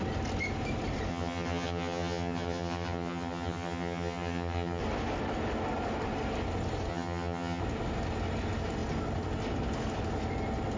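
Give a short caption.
Diesel locomotive running, heard from inside its cab as it rolls along yard track, with a thin steady whine over the engine.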